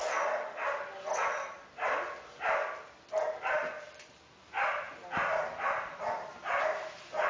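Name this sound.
dog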